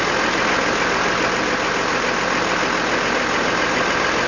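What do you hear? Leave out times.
Tractor engine idling steadily.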